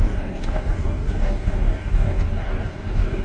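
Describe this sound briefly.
Steady low rumble of engine and tyre noise, heard from inside a moving road vehicle, with a faint steady hum throughout.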